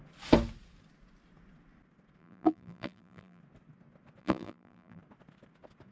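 Wooden boards knocking and clattering as they are handled and dropped onto the ground: a loud knock about half a second in, two quicker knocks a couple of seconds later, and another near the middle. Footsteps on dry leaves and earth fill the gaps.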